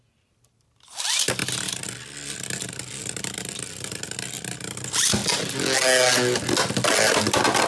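A Beyblade Burst top is ripped from its launcher into a plastic stadium about half a second in, lands with a click and spins on the stadium floor with a steady whir. In the last few seconds a second launcher gives a loud, pitched whirr as the next top is ripped in.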